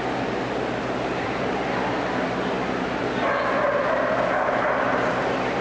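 A dog barking and giving long, drawn-out calls, which come in more strongly from about halfway through, over a steady haze of echoing arena noise.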